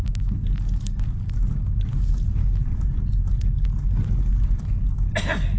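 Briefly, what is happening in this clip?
Car driving on a gravel road, heard from inside the cabin: a steady low rumble of tyres and engine.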